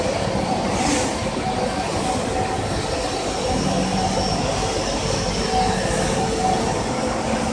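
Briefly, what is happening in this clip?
Steady machine hum with several held tones, from a running four-column hydraulic press and its pump unit. A few short hisses rise over it.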